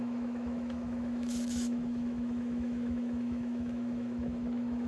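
Electric rotary carpet-cleaning machine running on carpet: a steady, loud motor hum, with a short hiss about one and a half seconds in.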